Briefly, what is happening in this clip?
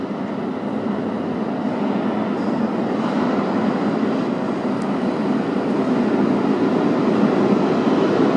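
R160A-1 subway train pulling out of an underground station.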